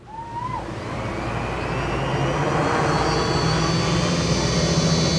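Quadcopter's electric motors and propellers spinning up for take-off, then running as a steady whine and buzz. The sound grows louder over the first couple of seconds.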